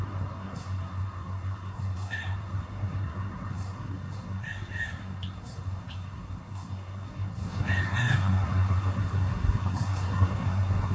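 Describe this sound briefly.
Small birds chirping and calling in short, scattered notes over a steady low hum.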